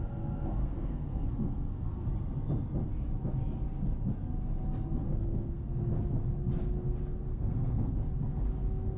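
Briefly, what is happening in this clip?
Dalian Metro Line 12 train running, heard from inside the car: a steady low rumble of wheels on rail with scattered clicks, and the traction motors' whine slowly rising in pitch as the train picks up speed after leaving the station.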